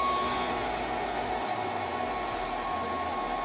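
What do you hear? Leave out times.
Handheld hair dryer running on hot air, blowing into a speaker box to melt the hot glue that holds its antenna.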